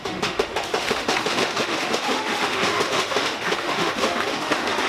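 An audience clapping: many hands at once, a dense, even clatter.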